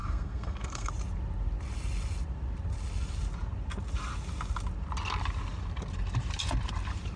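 Steady low rumble inside a car, with a few faint clicks and rustles near the end.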